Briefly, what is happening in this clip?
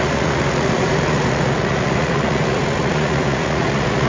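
Kubota compact excavator's diesel engine running steadily while the operator works the arm.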